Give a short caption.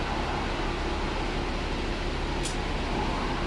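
The diesel engine of an Enviro400 double-decker bus drones steadily, heard from inside on the upper deck, on a run described as really sluggish.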